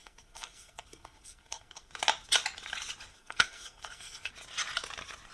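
A small cardboard product box handled and opened by hand, its flaps pulled open: irregular light clicks and rustles of card.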